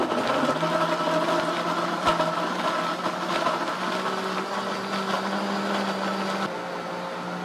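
Countertop blender motor running steadily at full speed, blending a creamy mix of orange and lemon juice, condensed milk, powdered milk and ice. It eases off a little near the end.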